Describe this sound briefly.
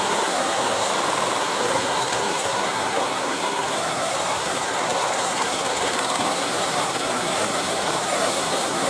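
Surf breaking steadily on the beach, a continuous wash of noise.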